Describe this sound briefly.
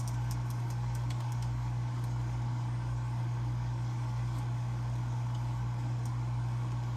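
A steady low machine hum runs throughout at an even level, with a slow throb beneath it. Three brief sharp clicks stand out.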